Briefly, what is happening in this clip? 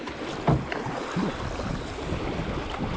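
River water rushing around a raft, with wind buffeting the microphone.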